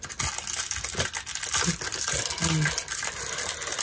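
Small plastic bag of diamond-painting drills crinkling and rustling as it is handled, in quick, irregular crackles.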